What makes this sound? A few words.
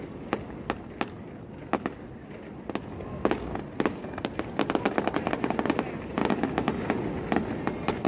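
fireworks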